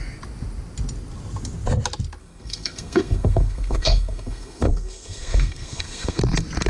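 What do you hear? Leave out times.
Hand tools working a hard-to-reach bolt: a stream of irregular ratchet clicks and metal knocks and clanks.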